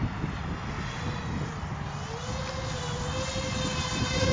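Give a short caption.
Walkera F210 FPV racing quadcopter flying overhead, its motors and propellers giving a buzzing whine.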